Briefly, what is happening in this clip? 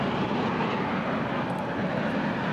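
Lava fountaining at a Kilauea fissure: a loud, steady rushing noise of magma and gas jetting from the vent.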